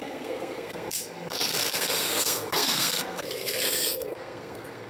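Skin being torn off a raw tongue sole by hand: three ripping, tearing strokes, each up to about a second long, after a single click about a second in.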